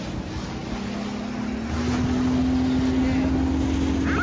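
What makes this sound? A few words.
motorboat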